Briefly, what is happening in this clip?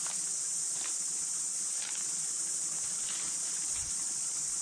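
A steady, high-pitched insect chorus, with scattered light clicks and rustles as camp gear is handled and packed.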